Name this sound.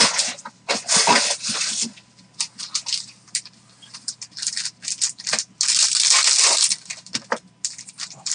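card pack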